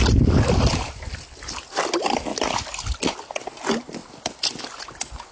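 Long-handled rake dragging sticks and debris through shallow water at a beaver dam: sloshing and splashing with many short, sharp clicks and snaps of wood. A low rumble fills the first second.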